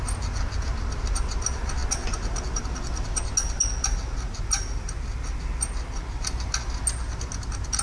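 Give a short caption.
Scattered faint clicks and ticks of a probe and small tools being handled on a circuit board.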